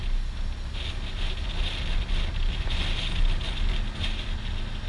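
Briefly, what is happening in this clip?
Wind rushing over a helmet-mounted microphone on a moving Suzuki V-Strom 650XT, with the bike's V-twin engine running underneath.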